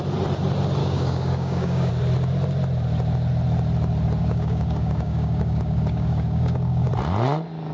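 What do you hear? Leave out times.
Jeep Cherokee XJ engine breathing through an APN header, high-flow cat and MagnaFlow Magnapack muffler.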